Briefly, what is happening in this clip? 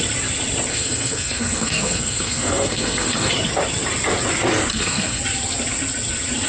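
A steady high insect drone, like crickets, over light splashing of water, with scattered small knocks and clicks.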